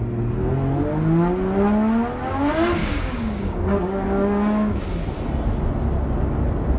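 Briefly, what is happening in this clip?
Nissan Cefiro A31 drift car's engine accelerating hard, heard inside the stripped, unsound-deadened cabin.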